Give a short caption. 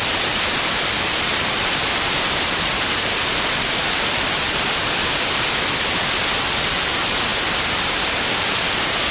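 Loud, steady static hiss, like white noise.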